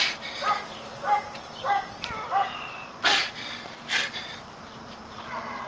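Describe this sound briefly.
A man's strained breathing and short grunts while doing barbell walking lunges.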